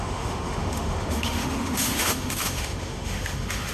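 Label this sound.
tape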